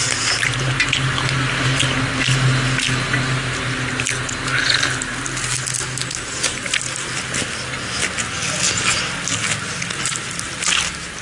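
Close-up mouth sounds of eating: wet chewing and biting with many sharp crisp clicks as fresh coriander sprigs are bitten off and chewed. A low hum underlies the first half and stops about halfway through.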